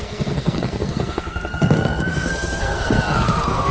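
A siren wailing: a single tone comes in about a second in, climbs slowly in pitch, then falls away through the last second, over a low crackling noise.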